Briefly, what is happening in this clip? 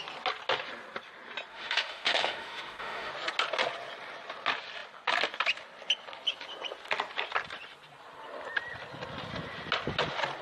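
Skateboard wheels rolling on concrete, with many sharp clacks as boards pop, land and strike concrete ledges.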